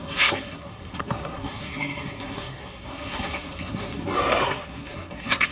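An Icelandic sheep bleats once, a short call of about half a second a little after the middle, with a few short knocks before and after it.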